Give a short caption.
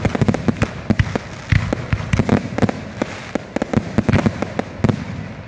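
Fireworks display.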